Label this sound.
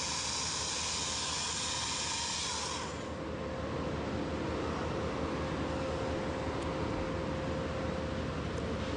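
chainsaw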